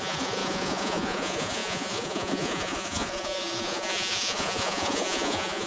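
Whitewater surf washing and splashing around a surfboard as it is waded and paddled out through the shore break. The splashing is loudest in the first half-second, and wind buffets the microphone.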